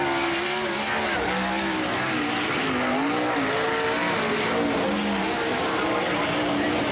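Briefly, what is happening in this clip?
A winged sprint car's V8 engine at racing speed on a dirt oval lap. The engine note rises and falls again and again as the throttle is worked through the corners and down the straights.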